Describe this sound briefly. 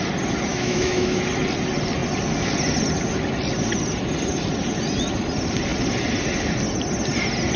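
Steady outdoor ambience with a low rumble like distant traffic, and faint, brief high chirps of small birds here and there.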